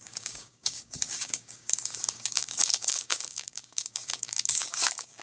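Wrapper of a 2013 Topps Magic football card pack crinkling as it is handled and torn open: a continuous run of small crackles.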